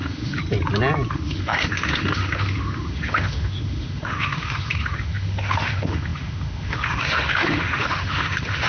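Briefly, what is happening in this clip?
Hands scooping and squelching through wet, watery mud, with irregular small splashes and slaps.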